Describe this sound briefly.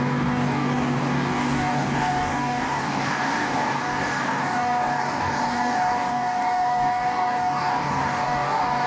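JF 1000 tractor-driven forage harvester cutting and chopping standing oats for silage, with the tractor engine running steadily under load.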